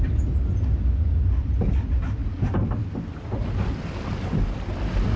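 Log flume boat riding in its water trough, water rushing and splashing around the hull, with a low wind rumble on the microphone. The low rumble is strongest at first, and the water noise grows about one and a half seconds in.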